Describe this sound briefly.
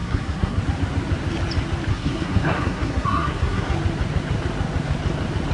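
Small engine idling steadily with a fast, even pulse.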